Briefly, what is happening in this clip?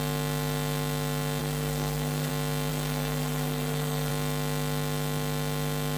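Steady electrical mains hum in the recording, a low buzzing drone with a ladder of higher overtones that does not change, under faint hiss.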